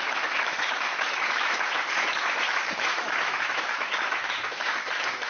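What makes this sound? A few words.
applause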